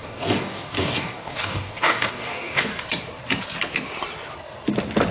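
Irregular clicks and knocks of an old wooden door's iron fittings being handled.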